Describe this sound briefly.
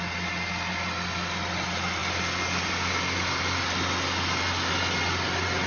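Brouwer BV138 lawn vacuum running off the PTO of a Kubota B7800 diesel tractor.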